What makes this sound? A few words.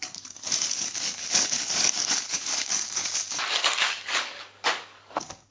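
plastic bag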